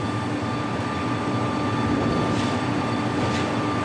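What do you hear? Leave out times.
1967 Blanchard 32D-60 vertical rotary surface grinder running.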